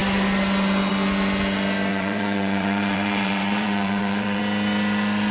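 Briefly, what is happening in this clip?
Weight-shift microlight trike's propeller engine droning as it flies low overhead.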